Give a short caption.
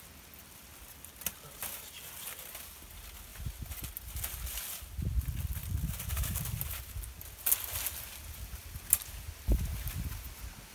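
Bramble canes and leaves rustling and crackling as old growth is pulled off a stone wall and handled. Scattered sharp snaps sound over a low uneven rumble.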